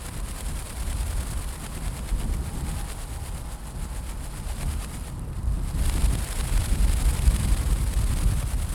Old Sarum, Salisbury, UK - 058 Plastic caught on a rose; distant screams